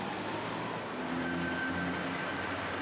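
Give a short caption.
City street traffic: the steady noise of car engines running and tyres on the road, with a low engine hum in it.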